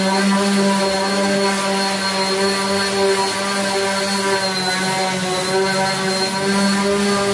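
Electric random orbital sander running steadily as it sands the willow face of a cricket bat, a constant motor whine with a slight shift in pitch near the end.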